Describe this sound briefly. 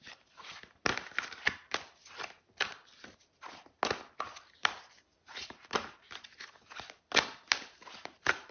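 A deck of angel guidance cards being shuffled and handled.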